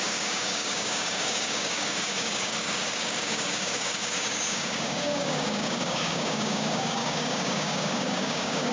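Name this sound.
turboprop aircraft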